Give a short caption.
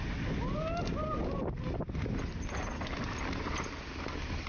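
Mountain bike descending a dirt trail, heard from a rider-mounted camera: heavy wind buffeting the microphone over the rattle and clatter of the bike and tyres on the ground.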